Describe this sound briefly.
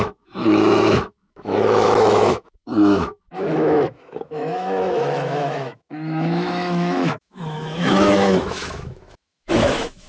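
Bear growling and roaring.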